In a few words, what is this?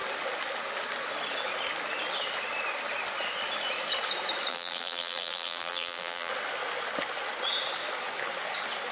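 water and birds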